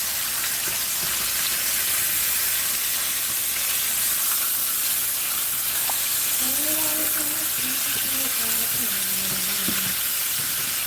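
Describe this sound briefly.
Sirloin steaks sizzling steadily as they sear in hot butter in a frying pan on high heat.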